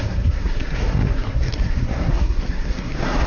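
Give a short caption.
YT Capra mountain bike riding fast down a rough moorland trail: wind buffeting the microphone and a constant rattle of clicks and knocks from the bike over the bumps.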